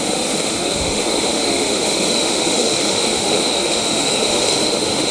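MSR Pocket Rocket Deluxe gas canister stove burning at full flame under a pot, a steady jet-like hiss.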